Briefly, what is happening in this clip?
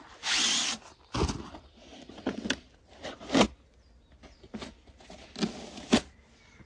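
Rustling and scraping of camping sleeping mats and a packed air mattress being handled and spread out.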